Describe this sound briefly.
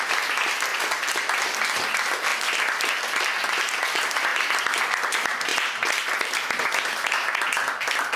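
An audience applauding, with steady, sustained clapping.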